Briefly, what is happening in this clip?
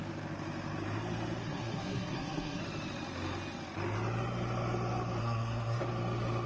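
JCB 3DX backhoe loader's diesel engine running under load in mud, in loud spells that rise and drop off abruptly.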